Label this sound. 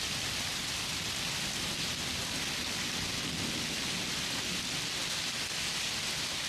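ambient noise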